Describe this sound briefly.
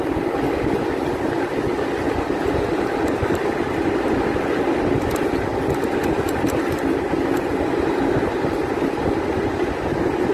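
Steady engine and road noise of a vehicle driving along, with a few faint clicks.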